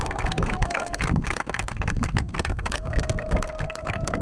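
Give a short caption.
A small group of people clapping in irregular applause, with two long, steady held tones during it.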